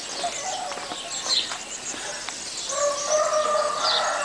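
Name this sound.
rooster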